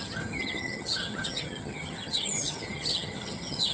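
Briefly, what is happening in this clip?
Small garden songbirds twittering, a steady stream of quick high chirps and short trilling phrases, faint.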